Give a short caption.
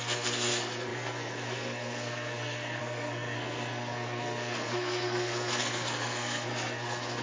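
Electric garage door opener raising a sectional garage door: a steady motor hum with the rattle of the door moving up its tracks.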